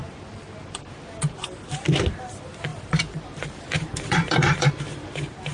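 Scissors snipping at the loose threads of a frayed fabric bow: a scattering of short, sharp clicks, busiest about two seconds in and again about two-thirds of the way through, with fabric handling between cuts.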